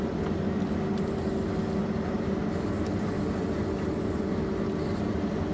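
New Holland combine harvester running steadily under load while cutting and threshing, heard from inside the cab: an even machine drone with a constant hum that does not change.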